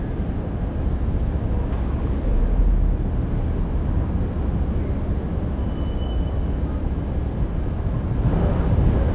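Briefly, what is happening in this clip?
A car driving on city streets: a steady low rumble of engine and tyre road noise.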